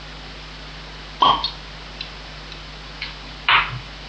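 Two sharp taps about two seconds apart, the first with a brief ring, with a few faint ticks between them, over a faint steady hum.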